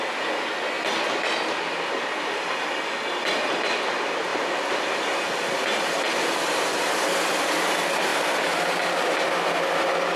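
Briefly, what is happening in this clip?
TGV Réseau high-speed trainset passing slowly at close range.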